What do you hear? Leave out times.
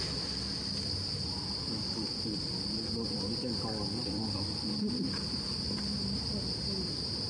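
Steady high-pitched drone of insects, with a few faint clicks and knocks scattered through.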